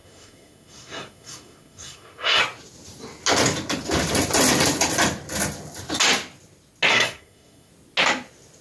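Scratchy rustling strokes of a grooming brush through a Siberian husky's thick coat, with the dog scuffing about. A few short scrapes come first, then a dense run of strokes from about three to seven seconds in, and two more single scrapes near the end.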